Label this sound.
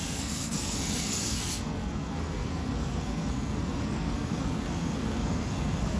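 spray gun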